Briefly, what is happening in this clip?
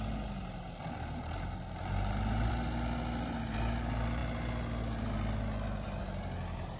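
Belarus MTZ-82 tractor's four-cylinder diesel engine running while the tractor pulls a rotary tiller through soil.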